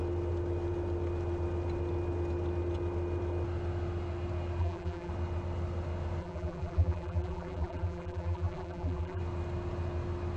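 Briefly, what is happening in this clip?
Bobcat T190 compact track loader's diesel engine running steadily under load while its soil conditioner attachment churns through turf and dirt.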